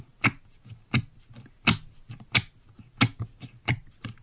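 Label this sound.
slime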